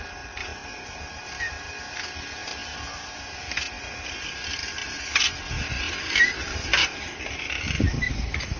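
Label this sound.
handling noise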